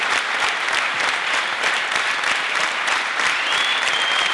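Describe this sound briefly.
A large theatre audience applauding steadily, with dense, continuous clapping.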